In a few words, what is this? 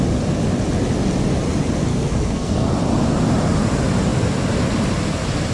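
ocean surf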